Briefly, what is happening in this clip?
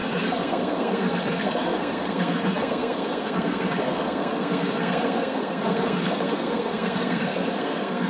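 Oil tank cars of a long freight train rolling past close by.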